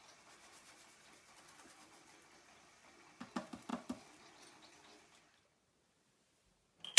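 Hot water running faintly from a filler hose into a vintage Hoover single-tub washing machine's stainless steel tub. About three and a half seconds in, a few short rattles as detergent powder is shaken from its box. Near the end comes a loud single click as the machine's rotary control knob is turned to switch the heater on.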